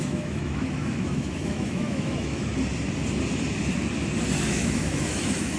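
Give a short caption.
Steady low rumble of road traffic and engines, with faint voices of people in the background.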